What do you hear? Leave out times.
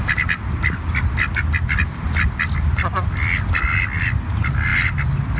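A flock of domestic ducks quacking over and over, many short calls overlapping, as they clamour for bread. A steady low rumble runs underneath.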